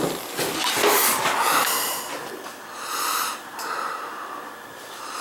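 A man breathing heavily close to the microphone, several short hissy exhales, with a couple of light knocks from handling in the first two seconds.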